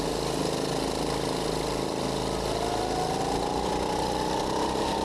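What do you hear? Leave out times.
Gasoline go-kart engine idling steadily.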